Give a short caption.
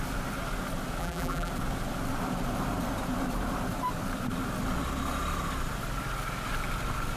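Motorcycle engine running steadily while riding over a rough dirt and gravel road, with a few sharp knocks and rattles from the bumps.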